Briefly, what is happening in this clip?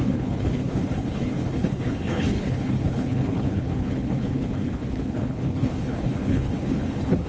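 Steady cabin noise inside a Boeing 747 on approach: a low, even rumble of engines and rushing air.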